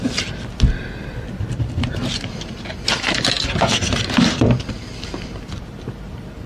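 Card stock being handled on a cutting mat: light rustling and taps as a card is turned over, with a short burst of handling noise about halfway through that ends in a sharp knock as a metal ruler is laid across the card.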